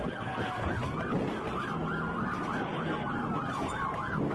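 Police cruiser sirens in a rapid yelp, the pitch sweeping up and down about five times a second. A second, slower siren tone glides gradually downward alongside it, over low engine and road noise.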